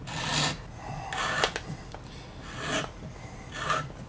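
Hand-turned wood-threading tap cutting threads into a drilled wooden block: scrapes of wood being cut, about one a second as the handle is turned, with a few sharp clicks near the middle.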